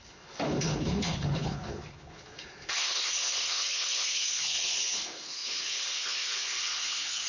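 Metal rattling and scraping, then an angle grinder spins up with a high whine about two and a half seconds in, runs for a couple of seconds, and winds down with a falling whine as it is released.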